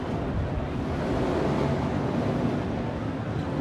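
Steady outdoor rumble of motorcycle engines running in a street parade, mixed with crowd noise and wind on the microphone.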